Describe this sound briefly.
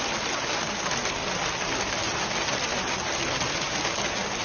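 Steady, even rain falling, a constant hiss.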